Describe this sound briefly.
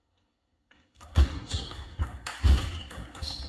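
Table tennis rally: the ball clicks off bats and table among heavy thuds of footwork on a wooden floor.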